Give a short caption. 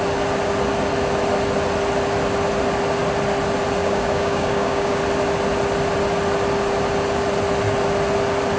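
Steady cockpit noise in a Boeing 737 Classic flight simulator on final approach: an even rush of air-like noise with a constant mid-pitched hum running through it.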